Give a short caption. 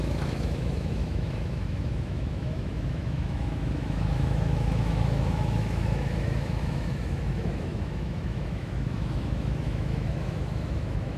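Steady low rumble of motor traffic.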